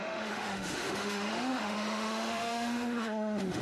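VW Polo GTI R5 rally car's turbocharged four-cylinder engine held at high revs as it passes at speed, with a brief rise and dip in pitch about halfway. Near the end the revs drop sharply as the driver lifts off for the bend.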